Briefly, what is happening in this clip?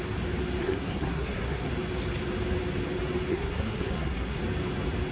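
Steady low hum and rumble of restaurant machinery with one constant tone running through it, and a few faint light ticks.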